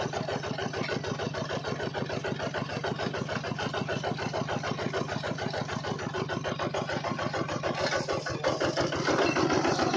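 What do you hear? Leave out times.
Miniature single-cylinder diesel-style engine running a water pump, with an even, rapid beat.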